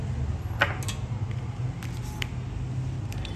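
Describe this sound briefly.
Hands handling a small metal fishing jig and its clear plastic packet.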